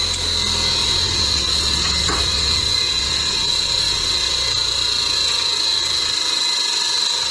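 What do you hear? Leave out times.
Titan 200mm bench grinder running at speed while a rusty nut and bolt are held against its wire wheel to clean them, a steady high whine with scratching.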